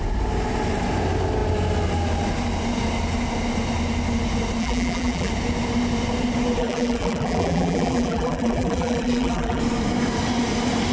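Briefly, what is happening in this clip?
A Class 66 diesel locomotive, with its two-stroke V12 engine, hauling a long container freight train past.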